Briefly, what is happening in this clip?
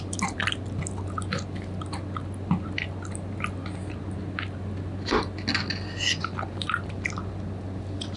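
Close-miked eating sounds: a person chewing bites of matcha cheesecake, with many small sharp clicks and wet mouth noises at an uneven pace.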